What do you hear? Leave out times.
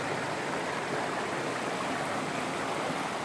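Mountain stream rushing over and between mossy boulders in small cascades.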